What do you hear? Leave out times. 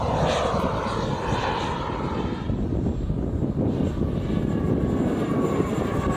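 JetCat turbine of a radio-controlled F-5E Tiger II model jet in flight.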